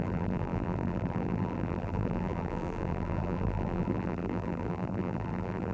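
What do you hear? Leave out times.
Car interior noise while driving slowly: a steady low engine and tyre rumble heard inside the cabin.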